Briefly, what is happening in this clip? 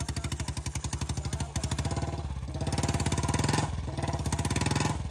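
Royal Enfield Bullet's single-cylinder engine thumping at a low, even beat.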